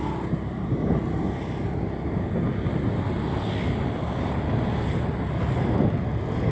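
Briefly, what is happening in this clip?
Steady low rumble of engine and tyre noise from a vehicle driving along a road.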